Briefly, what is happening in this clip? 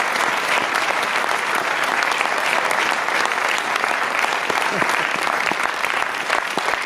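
An audience applauding, a dense, steady clapping of many hands that holds at an even level throughout.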